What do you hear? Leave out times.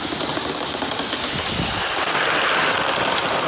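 A 1/32 scale live-steam model goods train running past.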